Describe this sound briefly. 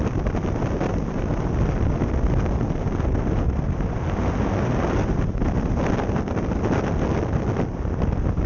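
Steady wind rush buffeting the microphone of a camera mounted on a motorcycle at highway speed, mixed with the bike's engine and tyre noise.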